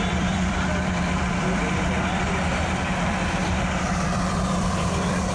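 Steady low engine hum running without change, with a faint murmur of voices.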